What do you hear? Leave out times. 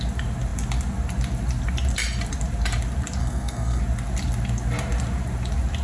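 Ground-beef and egg patties frying in shallow oil.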